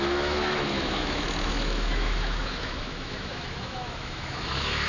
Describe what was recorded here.
Traditional market, Walking in the traditional market area, Binaural recordings, Sony PCM D100+ Soundman OKM II